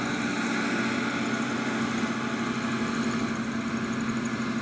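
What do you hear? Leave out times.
Diesel engines of rail maintenance-of-way machines, a ballast regulator leading a tamper, running steadily as they travel along the track, with a constant droning tone.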